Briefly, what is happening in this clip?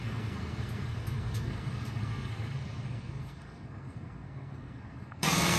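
Frozen food case parts being set back in place by hand: a few clicks and knocks.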